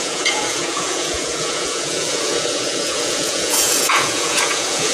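Lentil wadiyan sizzling steadily as they fry in oily masala in a metal pot. A metal ladle clicks against the pot twice, about half a second in and, louder, about four seconds in.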